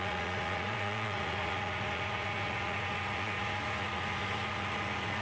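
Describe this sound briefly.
Felder Format 4 spindle moulder running at 6000 rpm with a 220 mm steel Profil 45 raised-panel cutterhead: a steady machine hum with several unchanging tones over a band of hiss.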